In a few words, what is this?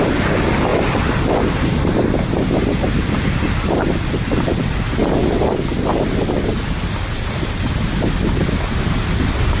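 vehicle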